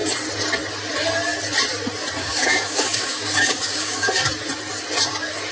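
Hands kneading a stiff urad dal and wheat flour dough in a stainless steel bowl: faint, irregular soft knocks and rubbing of the dough and knuckles against the metal.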